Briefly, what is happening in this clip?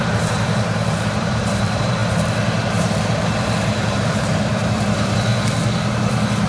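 John Deere combine harvester running during soybean harvest: a steady diesel engine drone with a deep hum, growing slightly louder as it comes nearer.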